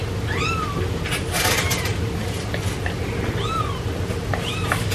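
Days-old orphan kittens mewing faintly: four short mews, each rising and falling in pitch, with a few soft clicks between them.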